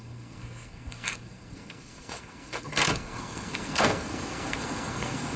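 A door opening and swinging shut, two loud clunks about a second apart. Then a steady rush of ventilation air, the fume hoods of a chemistry lab, comes in.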